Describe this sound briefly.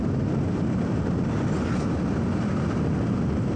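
Steady rush of wind buffeting the microphone, mixed with the engine and tyre noise of a motorcycle riding along at an even speed.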